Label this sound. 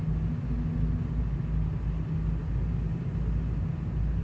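excavator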